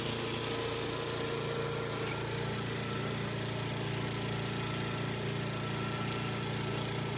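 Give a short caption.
Snapper riding mower's small engine running steadily at an even speed.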